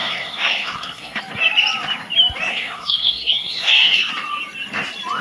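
A flock of parakeets calling: many short, squeaky chirps and chattering calls overlapping, rising and falling quickly in pitch.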